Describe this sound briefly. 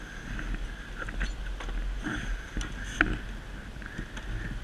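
Knocks, clicks and a short scrape from a fallen Aprilia sport motorcycle being grabbed and lifted back upright by hand.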